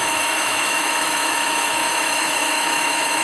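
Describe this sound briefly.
CNC lathe turning a metal velocity-stack trumpet.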